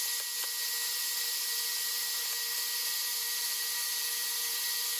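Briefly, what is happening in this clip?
Electric heat gun running steadily, an airy fan hiss over a constant motor hum, blowing hot air to soften vinyl wrap. The hiss changes briefly a few times, as the gun is moved.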